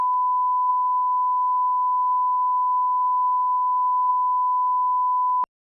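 Loud, steady line-up reference tone of the kind played with colour bars: a single unbroken pure beep at one constant pitch that cuts off suddenly near the end.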